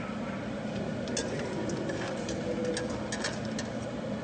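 Metal tongs clinking sharply against a stainless steel wok and plate as cooked slipper lobster pieces are lifted out, a series of short irregular clicks, over a steady low hiss.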